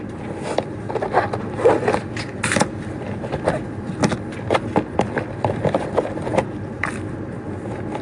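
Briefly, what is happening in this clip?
Things being unpacked and laid out on a desk.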